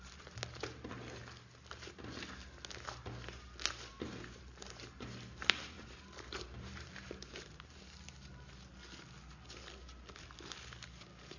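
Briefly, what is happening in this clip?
Hands kneading and squeezing a mass of white foamy slime, giving an irregular run of sticky crackles and small pops as it is folded and pulled apart.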